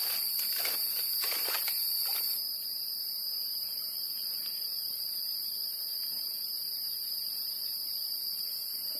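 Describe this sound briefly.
Forest insects droning in a steady high-pitched chorus.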